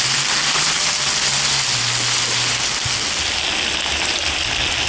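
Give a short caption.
Liver, potato and onion sizzling steadily in a hot steel pan over charcoal.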